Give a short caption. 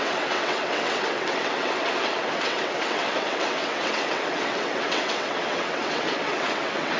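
R32 subway train running through an underground station, a steady rumble with wheels clacking over rail joints.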